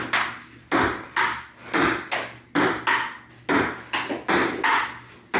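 Table-tennis rally: a plastic ping pong ball being hit back and forth by paddles and bouncing on the table, a steady run of sharp clicks about two a second.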